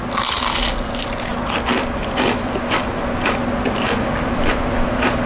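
A bite into the crispy fried breading of a chicken thigh, with one loud crunch about half a second in, then chewing with sharp crisp crunches about twice a second.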